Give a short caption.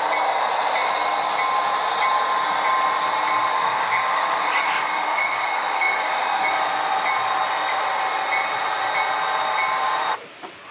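Sound decoders in HO scale model diesel locomotives, an Athearn DDA40X with a Tsunami decoder and an SD40-2 with an Econami decoder, playing EMD diesel engine sound through their small speakers as the train runs past.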